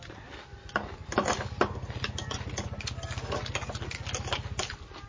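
A small engine running with a low, fast, steady rhythm from about a second in until shortly before the end, stopping abruptly. Sharp clicks and taps of chopsticks and spoons on plates sound over it, the loudest early on.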